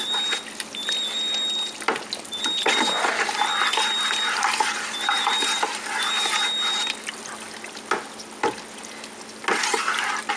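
A thick, pulpy liquid ferment stirred by hand in a plastic bucket with a metal stirrer, sloshing wetly, with scattered sharp clicks where the stirrer knocks the bucket. The stirring aerates the brew to oxidise it.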